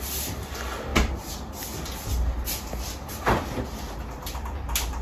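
Refrigerator door being swung shut: a few light knocks and bumps, three in all, over a low steady room hum.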